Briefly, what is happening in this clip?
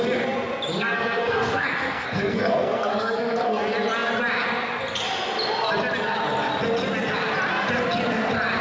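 Basketball game in a large gym: a ball dribbled and bouncing on the hardwood floor, with indistinct voices of players and onlookers calling out and talking throughout.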